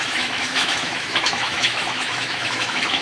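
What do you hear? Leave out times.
Chicken curry simmering in a kadai on a gas stove while a spatula stirs and scrapes through the thick gravy.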